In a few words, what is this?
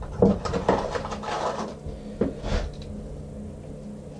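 drill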